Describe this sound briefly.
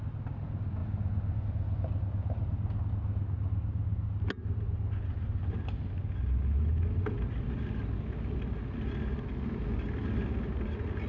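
Ride noise from a bicycle-mounted camera on a city street: a steady low rumble of wind on the microphone and road vibration.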